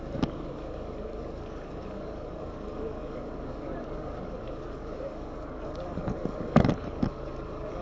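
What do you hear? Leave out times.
Indistinct chatter of a crowd of cyclists talking at once, with a few sharp knocks and clicks.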